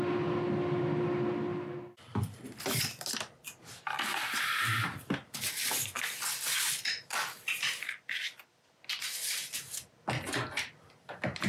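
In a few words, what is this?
tool handling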